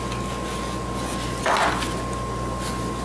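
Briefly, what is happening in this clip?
Card stock and small craft supplies handled on a tabletop.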